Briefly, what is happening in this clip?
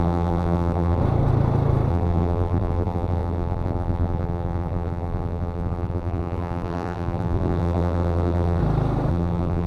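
Honda ADV150 scooter's single-cylinder engine running under way, with a steady rush of wind and road noise.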